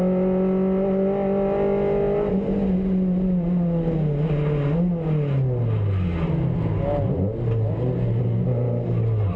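MG Metro race car's four-cylinder engine heard from inside the cabin, running at steady high revs, then the revs falling away as the car slows, with a brief blip along the way. Just before the end comes a hard impact as the car T-bones a car that has spun in front of it.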